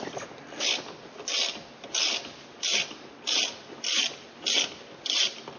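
Hand ratchet with a T45 Torx socket clicking in a quick rasp on each back stroke, about one and a half strokes a second, as it turns out a steering wheel retaining bolt that is not in very tight.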